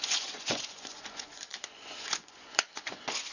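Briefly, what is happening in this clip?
Clear plastic shrink-wrap being peeled off a box by hand, crinkling with irregular sharp crackles.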